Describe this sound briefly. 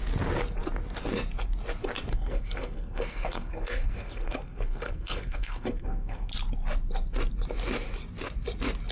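Close-miked crunching and chewing of small rice cakes topped with smashed avocado: a dense, irregular run of crisp crunches with wet chewing between.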